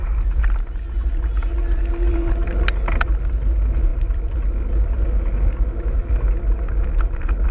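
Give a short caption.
Steady heavy rumble of wind and road vibration on the microphone of an action camera carried by a rider on a fast mountain-bike ride, with knobby tyres on asphalt and scattered sharp clicks and rattles from the bicycle.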